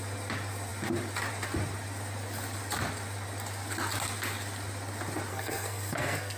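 Cling film being pulled from its box and pressed over a glass bowl on a steel counter: irregular crackles, clicks and taps, the loudest about a second in and again near the end. A steady low hum runs underneath.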